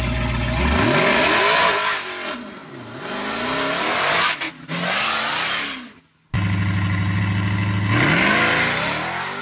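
Supercharged V8 of a Dodge Charger Hellcat at full throttle, pulling away down the drag strip, its pitch climbing and dropping through the gear changes. The sound cuts out abruptly about two-thirds of the way in, comes back just as loud, and climbs again near the end.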